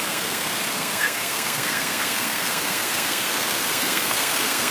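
Waterfall: white water rushing down a rocky cascade, a steady hiss of falling water.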